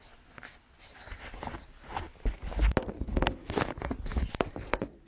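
Close handling noise: a jacket sleeve rustling and brushing against the microphone, with irregular clicks, knocks and low bumps as hands reach over the fender into the engine bay. It gets busier and louder about one and a half seconds in.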